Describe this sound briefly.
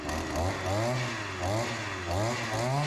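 RELOAD 541 two-stroke gasoline brush cutter engine being test-run: the throttle is blipped over and over.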